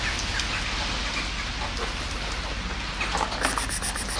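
Steady rain falling on concrete and pavement, an even hiss with a few scattered drips.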